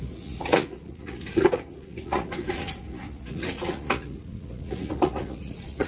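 Handling sounds: about eight light, irregular knocks and clicks over a steady low hum.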